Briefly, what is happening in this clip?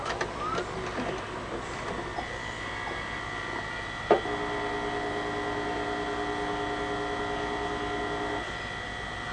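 VCR taking a VHS cassette: a run of plastic clicks and clunks as the tape is loaded.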